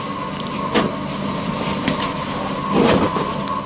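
Cotton dress fabric rustling as a ready-made three-piece is handled and unfolded, with one louder swish about three seconds in as the garment is lifted, over a steady low background hum.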